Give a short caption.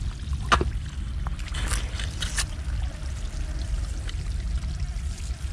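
Shallow muddy water sloshing and splashing as hands grab snakehead fish, drop them into a plastic bucket and feet wade through the flooded rice field.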